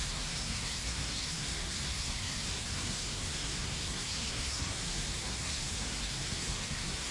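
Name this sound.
floodwater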